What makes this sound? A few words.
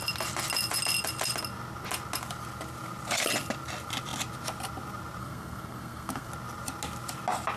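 food bits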